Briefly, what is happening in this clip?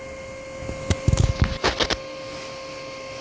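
Steady electrical hum with a fixed whine from the homemade drawer-rail CNC laser engraver.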